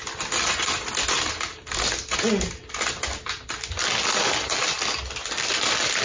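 Thin plastic LEGO polybag crinkling and crackling as it is twisted and pulled at by hand to tear it open, in short irregular bursts of sharp ticks.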